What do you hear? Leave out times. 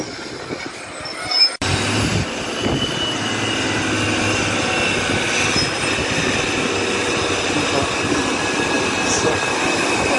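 A diesel multiple-unit train running along the platform close by, with its wheels squealing thinly on the rails.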